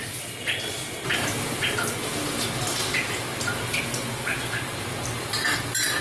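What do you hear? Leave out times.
Flat metal spatula scraping and tapping on an iron tawa as a chapati is flipped and pressed, with scattered light clinks.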